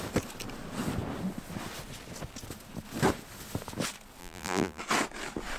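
Boots crunching through deep, wet, heavy snow: a few separate crunches, unevenly spaced.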